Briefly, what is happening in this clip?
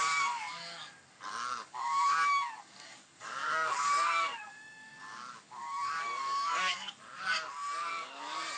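Swans calling.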